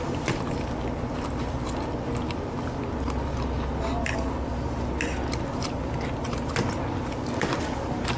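People chewing and eating chili cheese fries and chili dogs, with a few short, sharp clicks scattered through, over a steady low room hum.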